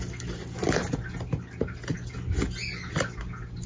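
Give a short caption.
A folding knife slitting packing tape and scraping across the top of a cardboard box: irregular scratches and scrapes with a few sharper clicks.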